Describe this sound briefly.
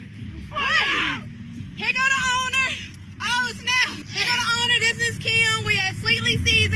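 Excited women's voices shouting and squealing in quick bursts, over a steady low rumble.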